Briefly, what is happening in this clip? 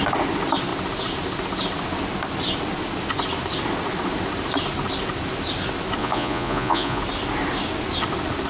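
Small birds, house sparrows, chirping.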